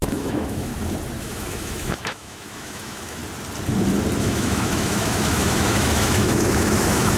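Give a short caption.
Torrential rain pouring steadily in a thunderstorm.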